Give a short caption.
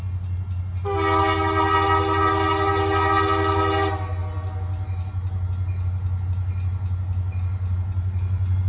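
Approaching freight train's locomotive air horn sounding four blasts, long, long, short, long (the grade-crossing signal), its several chime notes sounding together, over the steady low rumble of the diesel locomotive.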